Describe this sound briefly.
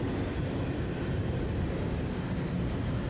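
Double-stack intermodal freight train cars rolling past.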